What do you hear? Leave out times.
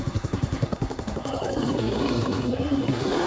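Rusi XL off-road motorcycle engine running loudly and being revved, heard close to its exhaust.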